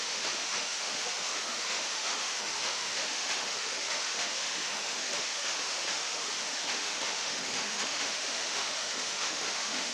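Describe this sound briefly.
Rain falling steadily: an even hiss with a fine patter of drops.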